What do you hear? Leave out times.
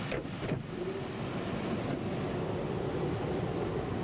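Automatic car wash spraying and sheeting water over the car, heard from inside the cabin as a steady rushing wash.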